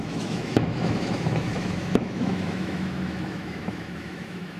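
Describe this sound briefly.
Distant fireworks salute bursting in the sky.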